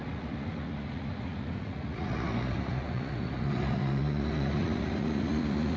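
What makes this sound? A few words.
boat engine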